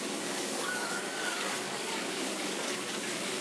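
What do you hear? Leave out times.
Steady din of industrial sewing machines running on a garment factory floor.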